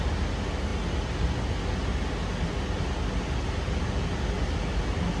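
Cabin ride noise of a Sydney Trains K set double-deck electric train running at speed: a steady low rumble and rush from the wheels and running gear, swelling slightly in the bass near the end.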